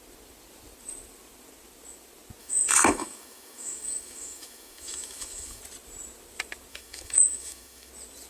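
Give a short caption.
A wooden longbow of about 45 to 48 pounds being shot at a target 6 meters away. Each shot is a single sharp crack.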